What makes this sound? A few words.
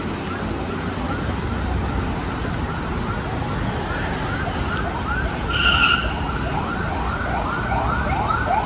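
siren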